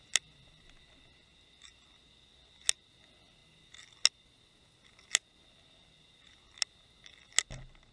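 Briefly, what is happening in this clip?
Clicks and scratchy rattles of an underwater camera rig on a fishing line knocking and rubbing as it moves over the sea floor. Dense rattling comes first.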